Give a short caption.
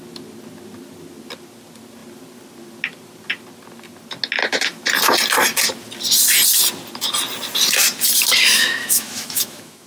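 Cardstock sheets handled on a cutting mat.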